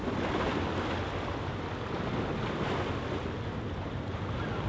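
Small waves washing against rocky shoreline boulders, a steady rushing hiss of water.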